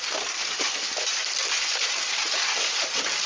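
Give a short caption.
Horse-drawn cart moving along: a dense, irregular clatter of knocks and rattles from the cart and the horse's hooves on the road.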